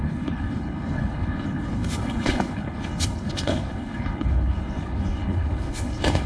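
A tennis ball bounced a few times on a hard court about two and a half to three and a half seconds in, then the sharp pop of a racket striking the ball on a serve near the end, all over a low steady rumble.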